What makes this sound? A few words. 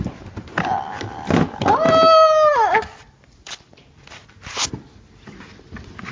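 child voice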